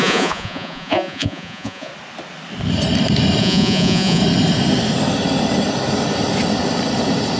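A knife scrapes chopped onion across a plastic cutting board into a metal bowl, with two sharp clicks. About three seconds in, a camp stove's gas burner starts a steady rushing roar under a cast iron skillet.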